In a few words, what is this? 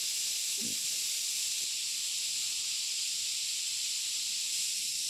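insects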